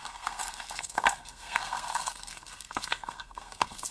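Small plastic zip bags and tissue paper crinkling and rustling as bead packets and strands of glass beads are handled and lifted out of a box, with scattered clicks of beads knocking together.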